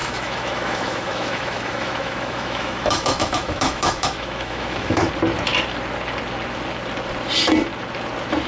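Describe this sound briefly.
Chicken sausage and vegetables sizzling in a wok with a steady frying hiss as they are stirred.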